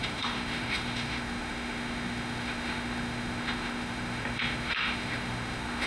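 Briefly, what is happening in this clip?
Scattered light clicks and taps of a circuit board being handled as an expansion card's connectors are pressed down onto the main board's pin headers, over a steady low hum.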